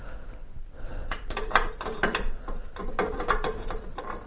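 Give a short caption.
Ratchet wrench clicking in short runs while rusted studs are backed out of a 1953 Harley-Davidson K model's sand-cast aluminum crankcase, mixed with clanks of steel tools against the case.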